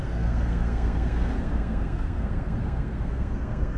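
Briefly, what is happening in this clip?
Downtown street traffic: a steady wash of cars and engines passing.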